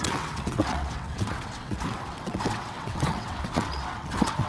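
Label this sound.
footsteps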